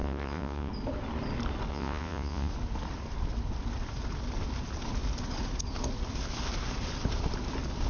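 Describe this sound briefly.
Canyon Spectral CF 7 mountain bike ridden over a dirt trail covered in dead leaves: a steady rumble of its tubeless tyres and wind on the microphone, with scattered clicks and knocks from the bike.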